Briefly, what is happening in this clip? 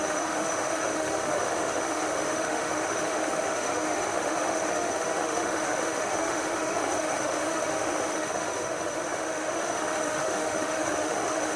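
Vertical milling machine running, with a spiral end mill cutting a clamped metal part in a steady grind, a constant high whine and the hiss of a coolant spray on the cutter.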